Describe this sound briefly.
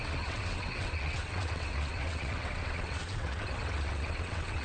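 3D-printed RC car running fast, with steady wind noise on the microphone, tyre rumble and an electric motor's whine.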